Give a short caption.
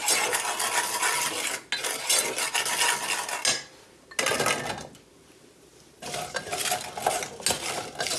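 Wooden spoon stirring and scraping in a pot with sesame oil and seasoning.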